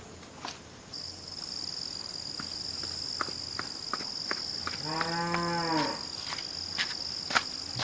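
A cow moos once, a single call about a second long, midway through. Under it runs a steady high-pitched insect drone that sets in about half a second in, with scattered light clicks.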